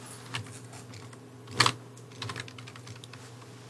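A few scattered keystrokes on a computer keyboard, one louder clack about one and a half seconds in and a quick run of lighter taps just after, over a low steady hum.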